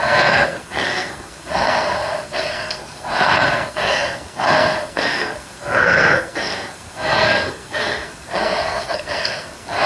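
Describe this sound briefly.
A woman breathing hard through the mouth from exercise exertion.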